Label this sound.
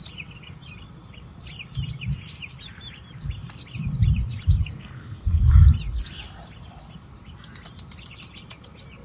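knocks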